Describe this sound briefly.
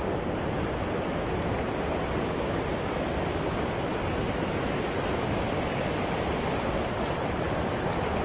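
Heavy rain falling steadily, a dense even hiss.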